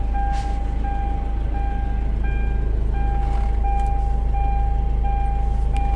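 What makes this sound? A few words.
car warning chime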